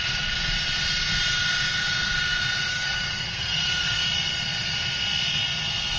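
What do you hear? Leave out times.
Avro Vulcan's Rolls-Royce Olympus turbojet engines on a ground run. They start with a steady high whine.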